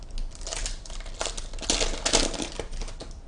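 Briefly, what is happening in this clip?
Foil wrappers of Panini Contenders football card packs crinkling and tearing open.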